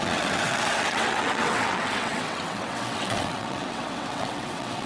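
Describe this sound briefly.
Peterbilt garbage truck with a McNeilus body, its diesel engine running steadily at low speed, with a low engine tone that comes and goes.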